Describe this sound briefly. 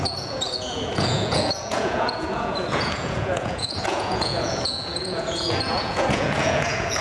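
Players' shouts and calls echoing around a large sports hall, mixed with footfalls and shoe squeaks on the wooden court during an indoor ultimate frisbee point.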